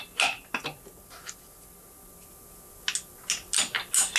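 Light clicks and clinks of a swivel caster wheel's stem and metal socket being handled and fitted onto a C-stand leg. A few taps come in the first second and a half, then a pause, then a quicker run of clicks that is loudest near the end.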